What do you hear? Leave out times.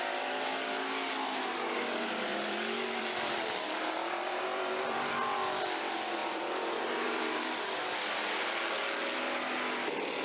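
Street stock race cars' engines running hard at speed on a dirt oval, several engines overlapping, their pitch rising and falling as the cars pass and go through the turns.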